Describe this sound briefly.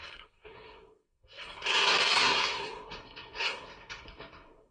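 Coiled wire of a clothes dryer heating element clinking and scraping against its sheet-metal housing as it is stretched onto ceramic keepers. A few light scrapes.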